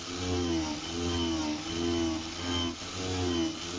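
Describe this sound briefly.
Handheld power tool spinning a ball-shaped cutter as it carves out the hollow of a cherry-wood dish blank.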